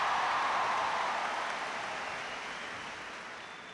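Audience applauding, loudest at first and slowly dying away.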